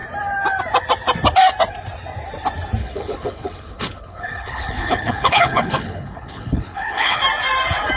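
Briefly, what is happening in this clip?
Several gamefowl roosters crowing in turn, with shorter calls between.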